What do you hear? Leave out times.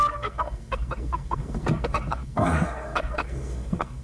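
A hen clucking in short, repeated clucks.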